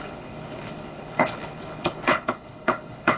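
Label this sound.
kitchen knife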